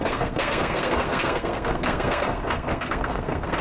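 Charcoal briquettes pouring out of a bag into a metal chimney starter, clattering and knocking against the sheet-metal sides and each other in a rapid, dense rattle.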